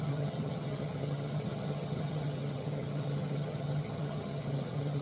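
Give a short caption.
Steady hum of an induction cooktop heating a pot, its cooling fan running with a faint held tone.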